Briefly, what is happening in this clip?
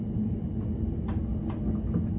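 Škoda RegioPanter electric multiple unit running, heard from inside the driver's cab: a steady low rumble and hum of the train on the track.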